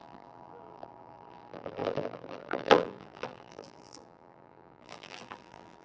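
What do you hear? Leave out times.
Stiff clear plastic clamshell packaging and paper being handled: irregular sharp cracks and clicks of the plastic with short rustles of paper and cardboard.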